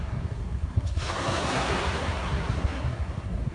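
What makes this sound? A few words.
sea waves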